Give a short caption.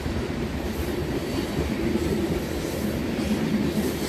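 Freight train rolling past on the mainline: a steady rumble of wheels on rail, with short higher-pitched squeals and clicks from the wheels now and then.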